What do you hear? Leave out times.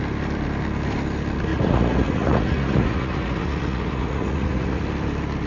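A car's engine and tyre noise heard from inside the moving vehicle: a steady low hum, with a few brief rushes of noise.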